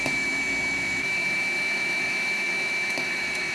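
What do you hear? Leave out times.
MissPeachy Pro S1 IPL hair removal handset running on the skin.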